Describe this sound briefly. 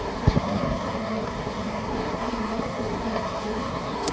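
A steady machine hum made of several held tones.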